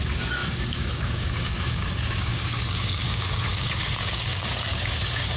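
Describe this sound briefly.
Dredged chicken pieces frying in a pot of peanut oil, a steady sizzle, with a kitchen tap running as hands are rinsed at the sink.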